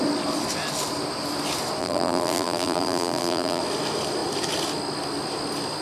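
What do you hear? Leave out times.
Meadow insects trilling in a steady, high-pitched chorus, with people talking in the background.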